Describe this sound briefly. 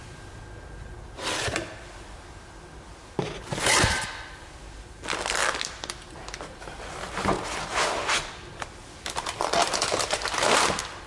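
Packaging being handled during an unboxing: a cardboard box opened and foam packing and wrapping rustling and crinkling, broken by scattered sharp clicks and knocks as parts are lifted out and set down.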